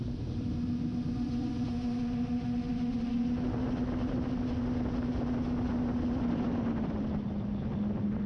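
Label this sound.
drone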